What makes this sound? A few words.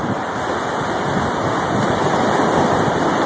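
surf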